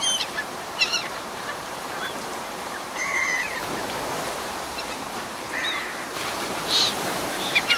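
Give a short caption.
Ocean waves washing in and out.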